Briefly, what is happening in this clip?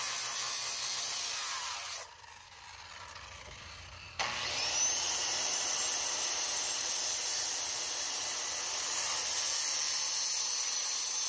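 Power saw cutting into a wooden stair stringer board in long runs.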